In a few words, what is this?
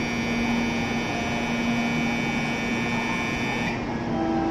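departure bell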